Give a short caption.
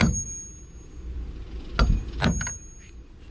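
Hammer striking the top of a hammer crimper to crimp a lug onto a heavy 1/0 battery cable: a run of sharp metallic blows.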